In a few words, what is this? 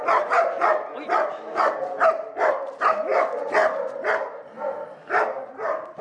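dog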